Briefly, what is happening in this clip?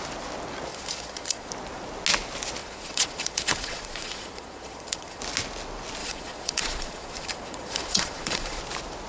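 Dry dead twigs snapping as they are broken by hand off a standing conifer.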